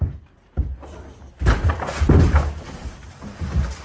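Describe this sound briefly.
A box spring bumping and scraping as it is slid down a staircase: a couple of dull thumps.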